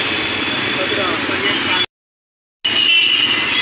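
Steady traffic and road noise heard while riding along a rain-soaked street, with faint voices in the background. The sound cuts out completely for under a second midway, then the steady noise returns.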